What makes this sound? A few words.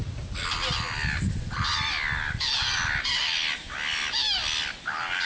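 gull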